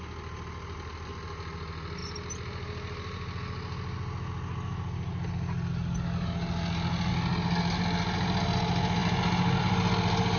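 John Deere 5210's turbocharged three-cylinder diesel engine running steadily under load as it pulls two disc harrows in second gear of the C range. It grows steadily louder as it comes closer.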